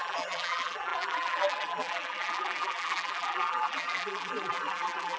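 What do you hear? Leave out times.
Gymnasium crowd talking and shouting during live basketball play, with a basketball bouncing on the hardwood court.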